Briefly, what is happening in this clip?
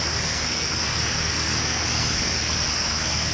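Steady rush of airflow with the low drone of a Van's RV-10's piston engine and propeller beneath it, unchanging in cruise flight.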